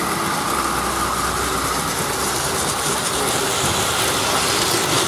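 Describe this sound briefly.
Battery-powered Plarail toy train running on plastic track: the motor's whine and the clatter of its wheels over the track joints.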